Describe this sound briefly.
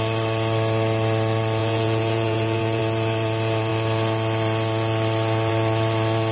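A steady droning hum made of several unchanging tones.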